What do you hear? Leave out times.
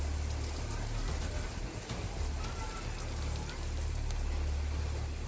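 Steady rain falling over a city, with wind buffeting the microphone as a low rumble that swells and eases.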